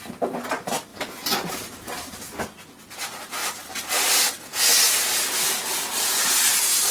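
Cardboard packaging rustling and knocking as a boxed statue is tipped and opened. About three and a half seconds in comes a steady scraping rub, lasting about three seconds, as the contents are slid out of the cardboard box.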